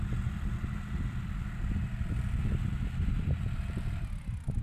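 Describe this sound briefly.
John Deere 5045 tractor's diesel engine running steadily at a distance, heard under wind rumbling and buffeting on the microphone.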